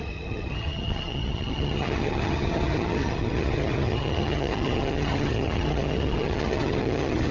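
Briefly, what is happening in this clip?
New York City Transit R160 subway train pulling out of the station.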